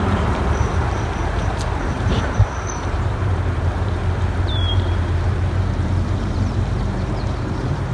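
Steady outdoor ambience: a faint even hiss over a low hum, with a thin high tone about half a second in that lasts two seconds and a single short falling bird chirp about four and a half seconds in.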